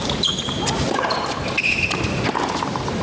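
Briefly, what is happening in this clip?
A tennis rally on a hard court.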